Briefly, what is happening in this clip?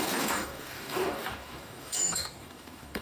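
Irregular metallic clinks, knocks and scrapes from an impact wrench's steel socket being handled and fitted onto a driveshaft nut at the wheel hub, with a couple of louder clattering bursts.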